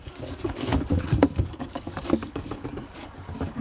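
Handling of a cardboard box and plastic-wrapped parts: irregular rustling, scraping and small knocks throughout.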